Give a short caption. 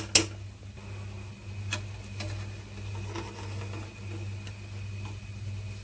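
Spatula scraping and clinking against an aluminium pressure cooker as cooked biryani rice is mixed.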